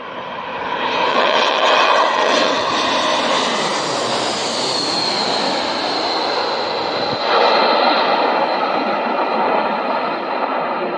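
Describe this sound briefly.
Twin-engine jet airliner passing low overhead. Its engine noise builds, peaks as it goes over, and a high whine drops in pitch as it passes.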